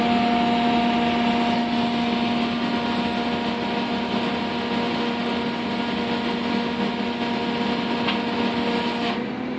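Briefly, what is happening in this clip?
Truck-mounted crane's engine running steadily at raised speed while the crane lifts a heavy trailer, a constant engine hum with a few steady tones.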